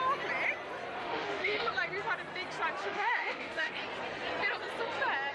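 Women's voices talking close to the microphone over crowd chatter.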